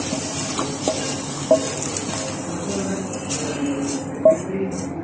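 Wooden spatula scraping fried vegetable stuffing out of a non-stick pan onto a steel plate: a few light knocks that ring briefly, over a faint sizzle from the just-switched-off pan that fades away.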